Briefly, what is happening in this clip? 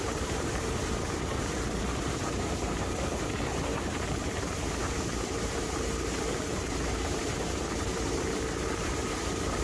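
A 2005 Regal Commodore 2665 express cruiser running under way, its single 320 hp Volvo Penta engine holding a steady pitch, with wind buffeting the microphone.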